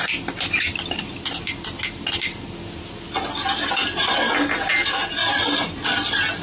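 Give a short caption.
A metal spoon clinks and taps against a glass bowl as the last of the sugar is knocked into a pot.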